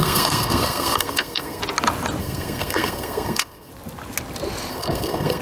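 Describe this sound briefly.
Wind buffeting the microphone in an open fishing boat, with scattered short knocks and clicks from handling the fish and gear.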